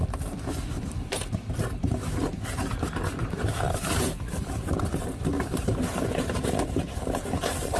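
Cardboard shipping box being torn open by hand: the cardboard crackles, rips and scrapes, with scattered knocks and clicks as the flaps are pulled apart. The loudest tearing comes about halfway through.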